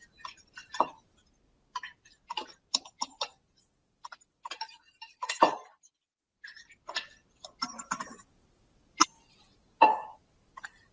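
Spoon stirring borax into warm water in a stainless steel bowl to dissolve it: irregular clinks and scrapes of the spoon against the metal bowl, with a few louder knocks.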